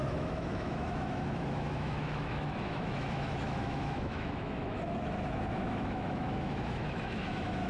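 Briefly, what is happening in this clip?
Go-kart engine heard from on board at full race pace, its pitch climbing and dipping several times as the kart speeds up on the straights and slows for corners.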